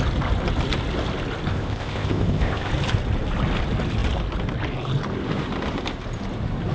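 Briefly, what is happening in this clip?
Boat engine running with a steady low hum, under wind noise and sea sounds, with a few light knocks.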